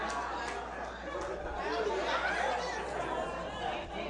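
Congregation chatter: several voices talking and responding at once at a low level, with a few short clicks among them.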